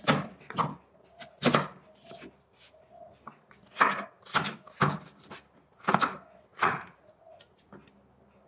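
Crinkle-cut potato cutter chopping down through a potato onto a wooden cutting board: an irregular run of sharp knocks, giving way to faint handling sounds in the last few seconds.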